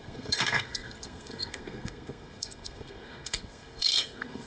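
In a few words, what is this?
ink pad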